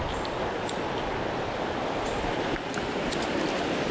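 Steady rush of a swollen river running fast over rocks, close to the microphone, with a few faint clicks.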